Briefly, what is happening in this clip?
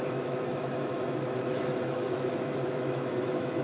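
Steady whirring hum of bench test equipment's cooling fans and mains hum, unchanging throughout, with a few faint ticks.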